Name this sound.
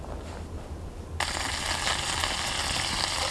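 frying pan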